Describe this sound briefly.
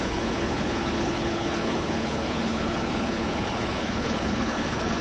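Machinery of a scrap washing machine recycling line running: a steady mechanical drone with several humming tones that fade in and out.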